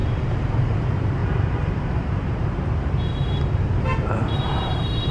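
Street traffic with a steady rumble and short, high vehicle horn toots, one about three seconds in and a longer one near the end. A sharp click follows the longer toot.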